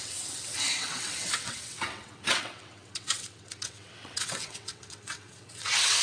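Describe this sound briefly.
Angle grinder grinding steel.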